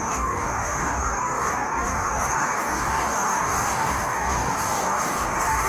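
Insects singing outdoors in a steady, continuous high-pitched drone.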